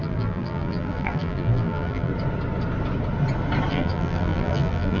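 Honda City's turn-signal indicator ticking steadily in the cabin, heard over the low hum of the petrol engine as the car is manoeuvred into a parking spot.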